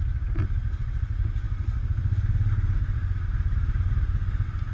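ATV engine running at a steady pace while the quad rides along, with a brief knock about half a second in.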